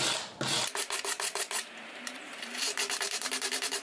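Stiff hand brush scrubbing a steel bicycle chain, cleaning off blackened residue after a rust-removal soak. Back-and-forth strokes come slowly at first, then quick rapid strokes about a second in, with a short break near the middle.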